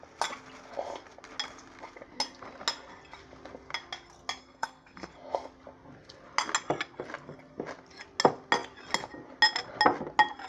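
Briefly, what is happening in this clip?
Metal spoon clinking and scraping against a porcelain bowl in quick, irregular taps, with eating sounds in between and a faint steady hum underneath.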